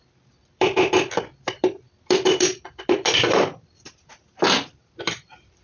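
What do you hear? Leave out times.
Metal engine parts clanking, knocking and scraping in irregular clusters as a connecting rod and piston are worked loose from a torn-down Honda D16Y7 block, whose bottom end is damaged by a spun rod bearing.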